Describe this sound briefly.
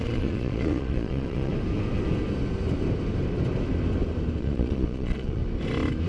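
Yamaha TZR50 two-stroke engine, bored to 70cc with a Technigas exhaust, under way: its pitch climbs and drops back sharply again and again as it runs up through the gears.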